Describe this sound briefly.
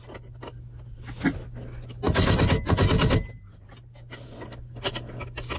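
Rapid light hammer taps, metal on metal, from a claw hammer driving a flathead screwdriver against a headless steering-lock shear bolt on a BMW E39 steering column to work it loose. They come in four quick runs.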